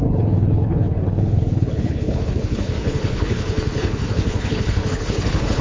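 Cruiser motorcycle engine idling, a loud, steady low pulse in a quick even rhythm.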